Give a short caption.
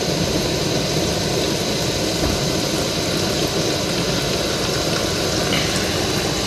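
Steady hiss of an MSR PocketRocket canister stove burning under a pot of butter as it melts.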